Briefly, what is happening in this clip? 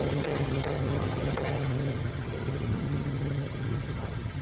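Heavy fish-cutting knife chopping through a pomfret into a wooden log chopping block.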